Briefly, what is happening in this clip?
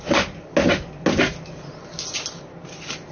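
Wood and tools being handled on a workbench: a cricket bat's willow blade and a spokeshave knocking and clicking irregularly.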